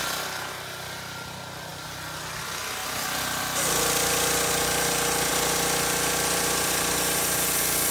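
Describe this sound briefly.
Engine-driven pressure washer running steadily.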